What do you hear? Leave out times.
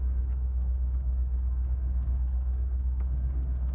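A 1977 Jeep Cherokee's engine running as the truck drives a rough dirt track, a steady low drone that shifts several times as the throttle changes.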